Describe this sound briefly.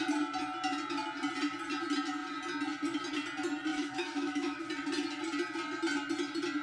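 Many cowbells worn by a herd of walking cows ringing together without pause in a dense clanging, with a deep ringing note underneath.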